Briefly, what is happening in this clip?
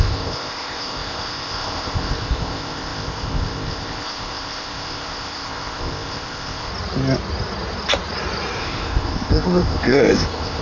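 Honeybees buzzing around an open hive, now and then one flying close past the microphone with a brief rising and falling drone. Underneath runs a steady, evenly pulsed chirping of crickets.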